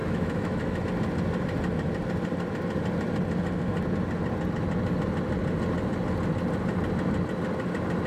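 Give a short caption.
Kubota DC-105X combine harvester's diesel engine running steadily as the machine harvests rice.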